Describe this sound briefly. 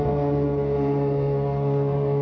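Sport motorcycle's engine running at a steady cruising pitch, heard from the rider's seat with a rush of road and air noise underneath; the note holds nearly level and sinks slightly.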